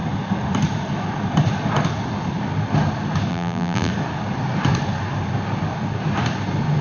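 Computer mouse clicking, about eight short, sharp clicks at uneven intervals, over a faint low hum.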